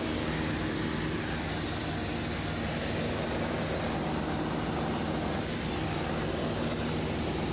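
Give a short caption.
Light aircraft's engine and propeller droning steadily in cruise flight, heard from inside the cabin, loud enough to drown out speech.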